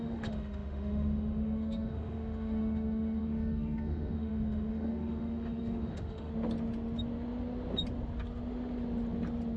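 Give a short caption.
Land Rover Discovery 2 engine running as it drives a dirt trail, its pitch rising and falling with the throttle.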